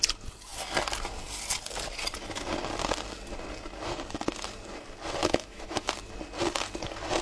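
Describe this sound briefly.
Ice chunks dusted with matcha powder being bitten and chewed: a dense, continuous run of crisp crunches.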